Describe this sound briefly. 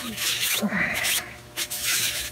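A rag rubs and wipes over the metal blowback bolt of a 9mm AR in short, irregular scrubbing strokes, with a few light clicks as the bolt is handled.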